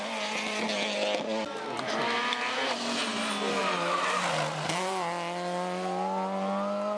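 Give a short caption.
Rally car engine held at high revs for a long stretch, its pitch dipping and rising again several times, with tyres squealing and skidding.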